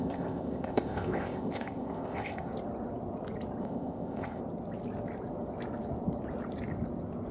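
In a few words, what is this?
background noise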